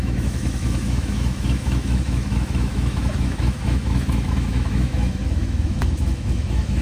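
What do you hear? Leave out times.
Air Lift 3P air-suspension system working the rear air bags: a loud, steady, rough mechanical rumble.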